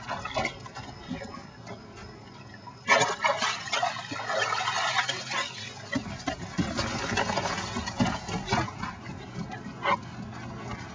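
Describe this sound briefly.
Lake water splashing and sloshing as a small dog swims to the rocky shore and clambers out, with scattered clicks and knocks.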